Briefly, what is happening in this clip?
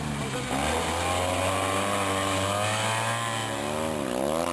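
Rally car engines revving up and down hard through the gears on a loose dirt and sand course, the pitch rising and falling again and again.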